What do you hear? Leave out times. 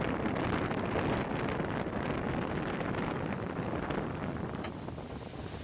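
Wind buffeting the camera's microphone, a steady rushing noise that swells and eases in gusts.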